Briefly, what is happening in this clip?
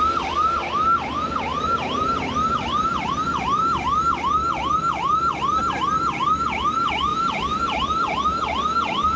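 Old Ford fire truck's siren sounding a fast yelp.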